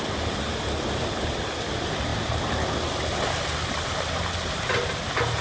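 Excavator engine running under a steady rushing noise, with a few short knocks near the end.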